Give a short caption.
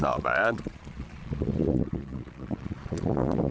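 Wind buffeting the microphone over indistinct voices.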